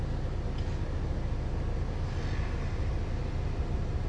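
City bus engine idling, heard from inside the passenger cabin: a steady low hum.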